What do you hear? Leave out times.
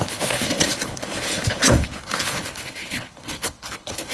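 Inflated plastic air-pillow packing crinkling and rustling as it is handled, along with cardboard box flaps being pulled open and scraped.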